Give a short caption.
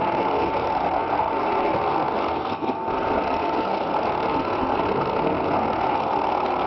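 Backhoe engine running steadily with a high whine that wavers slightly in pitch, while its bucket presses down on a wrecked car.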